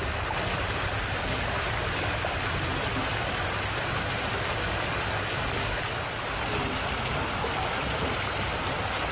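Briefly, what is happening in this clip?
Steady rush of running water in a penguin pool.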